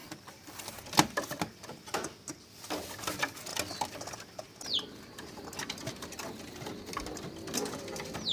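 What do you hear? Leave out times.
Domestic pigeon cooing faintly, with scattered light clicks and taps.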